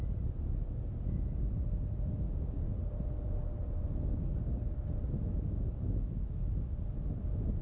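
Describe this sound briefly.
F-35B's jet engine running as the jet taxis, a steady low rumble with a faint thin whine coming and going, mixed with wind on the microphone.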